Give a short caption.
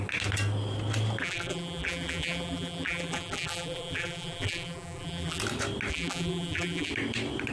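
A cricket trilling steadily, pausing briefly now and then.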